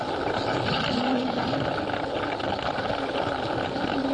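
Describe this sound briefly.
Plarail battery-powered toy train's small electric motor running steadily, with its plastic wheels clicking over the track joints.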